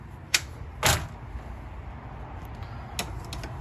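A stuck travel-trailer entry door being worked open: the latch and handle clack and knock, loudest about a second in, with a few lighter clicks a little past three seconds, over a steady low rumble.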